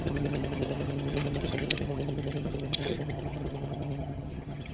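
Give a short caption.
A small boat's engine running steadily at low revs, with a few light clicks along the way.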